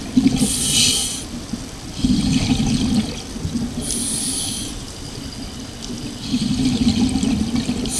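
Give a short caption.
Scuba diver breathing through a regulator underwater.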